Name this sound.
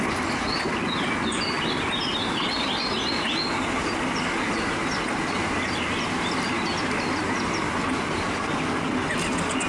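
ambient rumble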